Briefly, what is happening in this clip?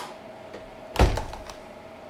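Handling knocks from hands working around a raw turkey in a disposable foil roasting pan and a tray of marinade.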